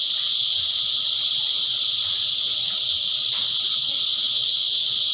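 A chorus of cicadas buzzing, a loud, steady, high-pitched drone that holds without a break.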